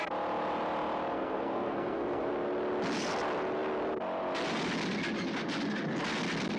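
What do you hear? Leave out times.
Car chase: car engines revving hard and tyres squealing.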